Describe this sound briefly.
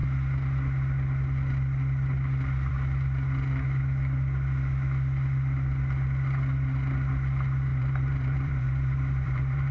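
Motorboat engine running steadily at cruising speed, a constant low drone with some water and wind hiss over it.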